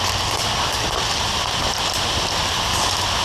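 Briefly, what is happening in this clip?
Footsteps moving quickly through woodland, with irregular crunches and snaps of leaf litter and twigs underfoot over a low steady rumble.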